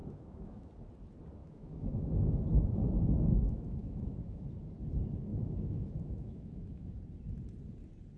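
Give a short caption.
Thunder rolling in a summer storm, with rain underneath.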